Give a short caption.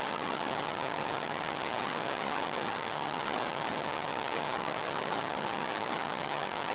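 Small freestone mountain stream running, a steady, even rush of water with no breaks.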